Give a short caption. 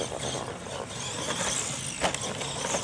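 Radio-controlled monster truck driving over turf and ramps, its motor whining up and down with the throttle, with a few sharp knocks as it hits the obstacles and lands.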